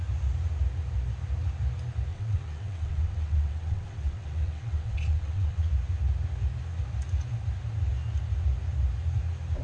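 Steady, loud low rumble with a faint hum above it, and a few light knocks in the last second.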